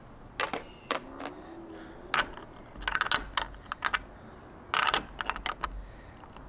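A combination wrench and stainless steel hardware clinking as an M8 eye bolt's nylock nut is tightened in a rooftop tent's mounting track. Irregular sharp metallic clicks and rattles come in short clusters, the densest about three and five seconds in.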